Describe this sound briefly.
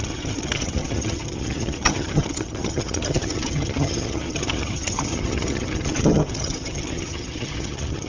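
Mountain bike riding fast down a dirt and gravel trail, heard from a handlebar-mounted camera: a continuous rush of tyre noise and wind, with frequent sharp knocks and rattles as the bike hits bumps.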